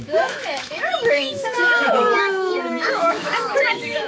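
Several adults and young children talking and exclaiming over each other with no clear words; around the middle one voice holds a long, slowly falling note.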